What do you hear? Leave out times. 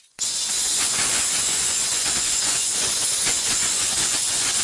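Scroll saw running, its blade cutting through a wooden board.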